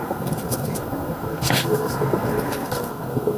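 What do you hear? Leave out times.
A few faint, spaced knife taps on a wooden cutting board while slicing tomatoes.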